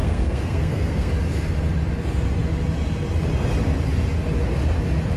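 Autorack freight cars rolling past on the rails, a steady low rumble of steel wheels on track.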